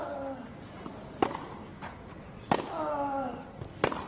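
Tennis rally on a grass court: rackets strike the ball four times, about one and a third seconds apart. A player gives a short loud grunt with every other strike.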